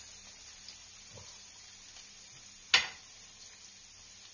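Diced red pepper and garlic frying gently in olive oil in a frying pan, a quiet steady sizzle, with one sharp knock about three seconds in.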